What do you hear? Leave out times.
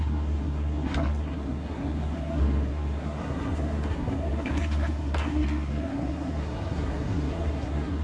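Bobcat E45 mini excavator working, heard from its cab: the diesel engine runs steadily under load with a wavering hydraulic whine, and the bucket knocks now and then against rock.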